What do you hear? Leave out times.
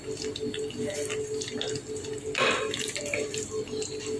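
Thick peanut butter sauce simmering in a non-stick frying pan: faint, scattered small pops and ticks of bubbles bursting over a steady low hum.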